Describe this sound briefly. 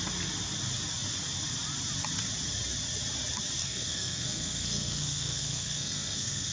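Steady, high-pitched drone of an insect chorus.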